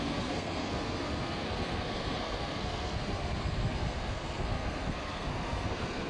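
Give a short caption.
Waves breaking on a sandy beach, a steady wash of surf, with wind rumbling on the phone's microphone.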